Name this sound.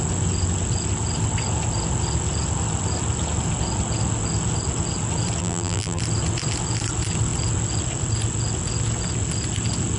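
engine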